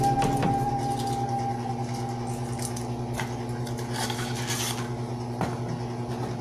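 Foil-wrapped cheese block and its cardboard box being handled: faint rustling of the foil and packaging, with a few light clicks.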